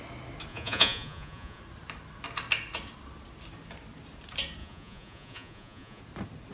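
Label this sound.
bicycle brake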